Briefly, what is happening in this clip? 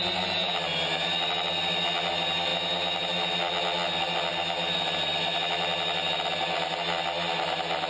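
Electric motors and propellers of a multirotor tricopter, heard up close from its onboard camera.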